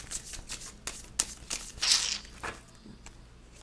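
A deck of tarot cards being shuffled by hand: a quick run of card-on-card flicks that thins out after about two and a half seconds.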